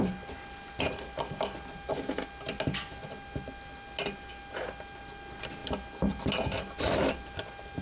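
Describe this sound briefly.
Irregular small clicks and taps of metal and plastic parts being handled and fitted together while a Daisy 188 BB pistol is reassembled by hand.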